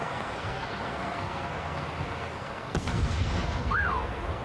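A fireworks aerial shell bursting with a single sharp bang about three seconds in, over a steady background rumble. A brief whistle-like tone rises and falls shortly after.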